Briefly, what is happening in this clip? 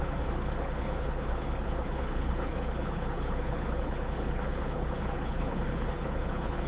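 Narrow-gauge steam locomotive standing at a halt, running with a steady mechanical hum of several held tones.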